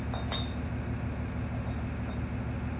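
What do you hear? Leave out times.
A few light metallic clinks.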